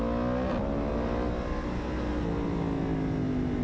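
Yamaha MT-10's crossplane inline-four engine under the rider: the note jumps up and climbs for under a second, then eases into a slowly falling pitch as the bike rolls on, over low wind rumble.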